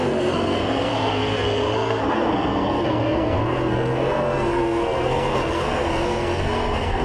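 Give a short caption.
Dirt late model race car engines running hard on the dirt oval, their pitch rising and falling over and over as the cars accelerate and back off through the laps.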